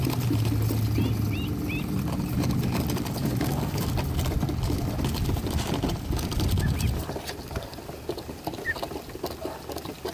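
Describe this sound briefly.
Mallard ducklings pecking birdseed off wooden dock boards: a scattered patter of small beak taps on the wood, with a few faint peeps.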